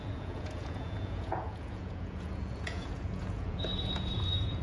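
A metal spoon stirring mayonnaise-and-cream-coated chopped vegetables in a glass bowl: soft squelching with a few light clinks of the spoon against the glass. A steady low hum runs underneath.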